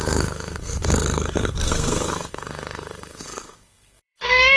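Kitten purring close up, a low fast rumble that fades out after about three and a half seconds. Near the end comes a short, loud, steady-pitched sound.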